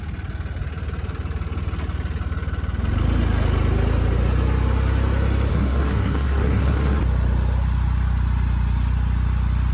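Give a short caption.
Sonalika tractor's diesel engine running, heard from the driver's seat.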